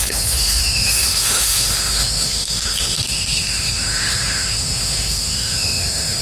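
Steady high-pitched chorus of insects, with a few light clicks in the first half and a low rumble underneath.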